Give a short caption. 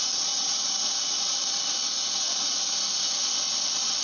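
A steady high hiss with no rhythm or knocks.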